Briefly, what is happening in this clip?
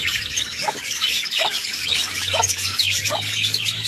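Red Aseel hen and her chicks while feeding: continuous high chirping and peeping.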